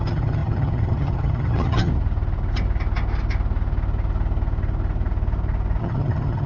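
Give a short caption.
Tractor engine idling steadily.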